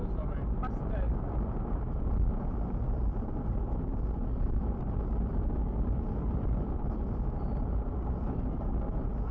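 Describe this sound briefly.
Car cabin road noise at motorway speed: a steady low rumble of tyres and engine.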